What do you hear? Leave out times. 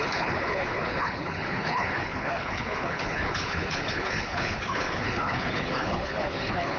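Kawasaki R188 subway car running on elevated track after leaving a station, with a steady noise of wheels on rail and motors.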